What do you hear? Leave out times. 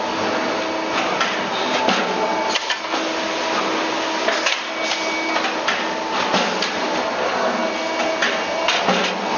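Hydraulic travelling-head die cutting press punching sandpaper discs.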